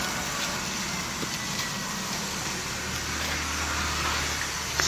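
Steady background hiss with a low hum that swells from about three seconds in, and a faint click near the end.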